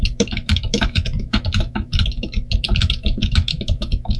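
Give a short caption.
Steady, fast typing on a stock Gamakay TK75 mechanical keyboard with Pegasus Silent Linear switches in a steel plate and dye-sub PBT Cherry-profile keycaps. The silent switches keep the keystrokes dampened, and they run on without pause.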